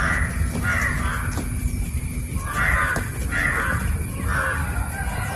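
Harsh, caw-like bird calls in two runs of three, the second run starting about two and a half seconds in.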